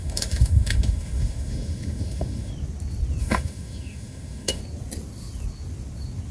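A handful of light, spread-out clinks of a metal ladle against a cooking pot, over a low steady rumble.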